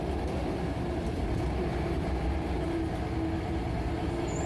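Interior running noise of a Scania L94UB single-deck bus on the move: a steady low rumble with a faint whine that rises slightly in pitch.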